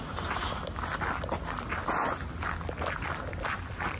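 Footsteps crunching on a gravel path at a steady walking pace, about two steps a second, with the loudest step about two seconds in.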